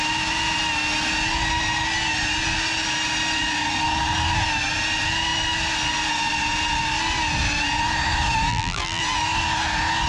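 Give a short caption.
Geprc Cinelog35 6S cinewhoop's brushless motors and ducted propellers whining steadily in flight, recorded by the onboard GoPro.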